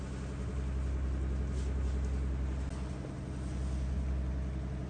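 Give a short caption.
Engine on a floating lift-net fishing boat running steadily with a loud, low drone that swells and eases gently.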